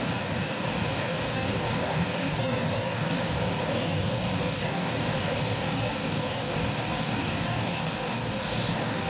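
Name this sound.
water tap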